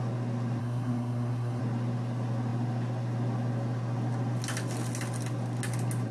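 Hard drive hole punch's motor humming steadily as it drives the punch into the drive, with a few sharp cracks about four and a half to five and a half seconds in as the punch breaks through. The motor cuts out near the end and starts again a moment later.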